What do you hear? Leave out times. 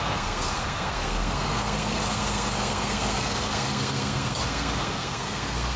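City bus engine running.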